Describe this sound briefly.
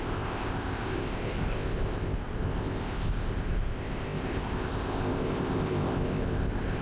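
Boeing 737-300's CFM56 jet engines running at taxi power as the airliner taxis past, a steady jet rush over a low rumble. Late on the low rumble falls away, the overall level drops slightly, and the engines' higher whine stands out.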